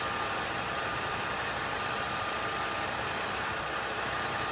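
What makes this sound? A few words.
belt sander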